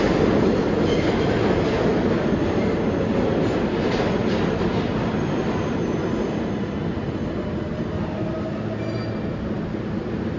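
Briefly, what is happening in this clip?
New York City subway train running alongside the platform in an underground station, steel wheels on the rails making a continuous rumble and clatter.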